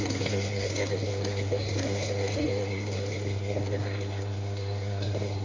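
Boiling water poured from an electric kettle in a thin, steady stream into a glass jar of alder cones, a faint continuous trickle, over a steady low hum.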